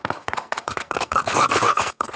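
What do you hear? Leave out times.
Fast, aggressive ASMR scratching and tapping on a cardboard tube held right up to the camera.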